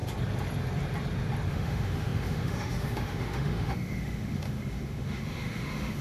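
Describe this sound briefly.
Steady low rumble of motor traffic or an engine running, with a few sharp clicks and knocks as wooden spacers and metal parts of a welding transformer are handled.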